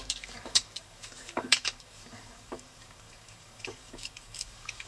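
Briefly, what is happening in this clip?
Irregular small clicks and taps from a plastic camera quick-release mount fitted with spring strips, handled and turned over in gloved hands.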